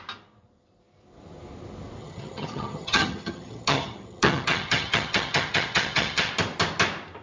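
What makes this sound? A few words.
hammer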